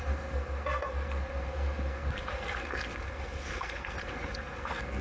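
Shallow stream water trickling and splashing over rocks, with a sharp click about a second in and smaller splashes and clicks as hands move a slab through the water.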